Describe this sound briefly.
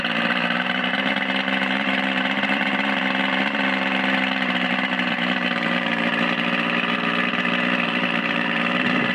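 Mercury 55 HP two-stroke outboard motor running at idle.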